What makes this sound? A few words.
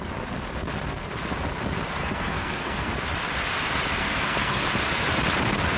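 firework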